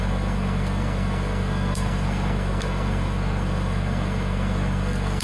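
Three short, sharp clicks from a pick working the pins of a Wilka five-pin euro cylinder held in a false set, the last and loudest near the end. A steady low hum runs underneath.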